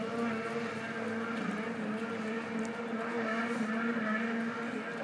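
Polaris IQR 600 snowmobile's two-stroke engine running at a steady pitch as the sled skims across open water.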